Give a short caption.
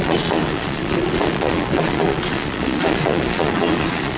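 Loaded freight train's covered goods wagons rolling past close by: a steady loud rumble with rapid clickety-clack of the wheels on the rails. A few brief, faint high squeaks come from the wheels.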